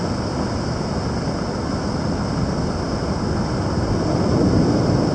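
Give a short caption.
Heavy typhoon swell breaking over a harbour breakwater and against lava rocks.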